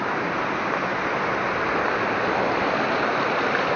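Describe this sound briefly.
A stream's water running steadily over rocks, a continuous rushing hiss.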